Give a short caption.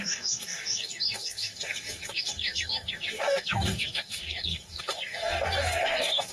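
Grey francolins, adults with chicks, calling continually: a stream of fast, high chick cheeps with lower calls now and then. A few sharp taps stand out above them.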